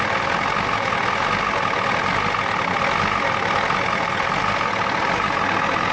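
Ford 7.3L IDI naturally aspirated V8 diesel of a 1993 F-250 idling rough and shaking, heard close up under the open hood, with a steady high whine running through it. The owner takes the rough running for injection timing being out, and thinks the injection pump needs replacing.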